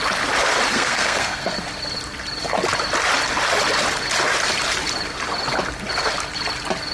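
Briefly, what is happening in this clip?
Pool water splashing and sloshing as a swimmer surfaces from a head-first dive and swims.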